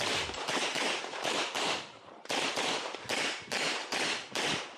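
Pistol shots from a Limcat .40 competition pistol, fired rapidly in a string at about three shots a second, each with a short echo. There is a brief pause about two seconds in before the shooting resumes.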